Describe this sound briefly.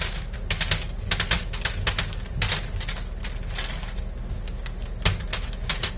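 Small corn-dough boilie balls being swept down a ribbed rolling table and dropping onto wax paper, making rapid, irregular clicks and taps in clusters, with a hand brushing across the ridges.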